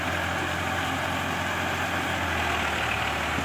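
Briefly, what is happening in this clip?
Massey Ferguson 7250 DI tractor's three-cylinder diesel engine running steadily under load as it drives a rotavator through a muddy paddy field, with the churning of the tiller mixed in. The engine note shifts slightly a couple of times.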